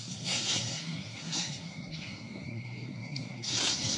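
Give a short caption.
Uneven rustling and scraping of packaging as an aquarium is unpacked.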